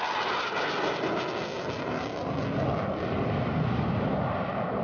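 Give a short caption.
F/A-18 Hornet fighter jet flying a display pass, its twin jet engines a loud, steady rush of noise.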